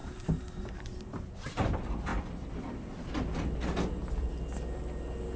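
Hankyu 3000 series commuter car stopped at the terminus. About one and a half seconds in, its sliding passenger doors open with a sudden loud rush among scattered clicks and knocks, and a steady low hum from the car sets in a second or so later.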